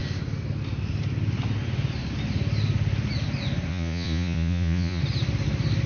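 A steady low rumble with birds chirping over it in a run of short, quick notes that fall in pitch, starting about one and a half seconds in.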